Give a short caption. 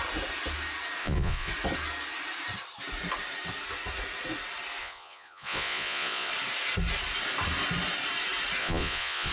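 Cabinet shelves knocking and clattering as they are set in place.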